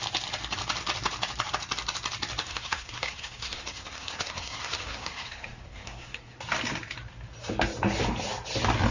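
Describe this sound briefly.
Plastic bag crinkling and rustling as brown sugar is shaken out of it onto a raw whole chicken.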